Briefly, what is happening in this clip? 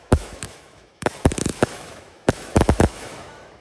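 Consumer aerial fireworks bursting overhead in quick succession.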